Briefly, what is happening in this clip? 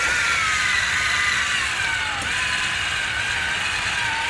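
A few clicks and knocks.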